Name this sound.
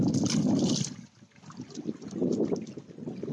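wind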